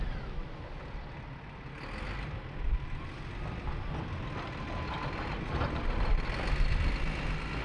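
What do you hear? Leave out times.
Diesel engines of a Volvo ECR235E excavator and a Volvo A30G articulated dump truck working during loading. The low engine noise runs throughout.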